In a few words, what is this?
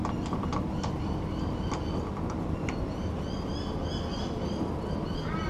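compression tester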